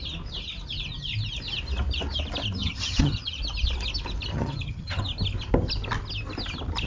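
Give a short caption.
Chicks peeping continuously: many short, high, falling peeps overlapping without a break.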